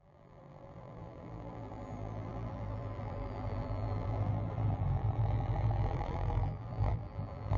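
A heavy vehicle's engine running steadily, fading in over the first few seconds, with a faint high whine gliding slowly downward; the sound dips briefly twice near the end.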